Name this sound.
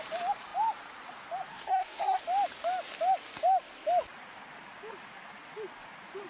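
bird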